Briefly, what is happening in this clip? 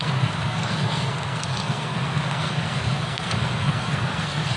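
Steady outdoor background noise with scattered small clicks and rustles from hands wrapping a shock leader around braided line in an FG knot.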